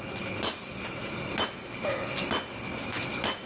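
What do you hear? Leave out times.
Hand hammer striking an iron blade held in tongs on a small post anvil.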